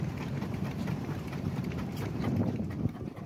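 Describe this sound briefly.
Several steam traction engines working hard under load as they haul a heavy diesel engine uphill, with a steady, dense, low mechanical pulsing.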